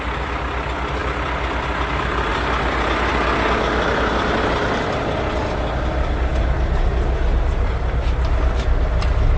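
Mack tractor-trailer's diesel engine idling with a steady low throb, growing louder toward the end, with a few light clicks near the end.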